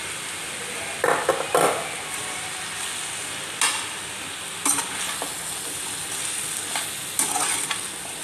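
Chopped bottle gourd sizzling in oil in a stainless steel frying pan while a slotted steel spatula stirs it, knocking and scraping against the pan about five times over a steady hiss of frying.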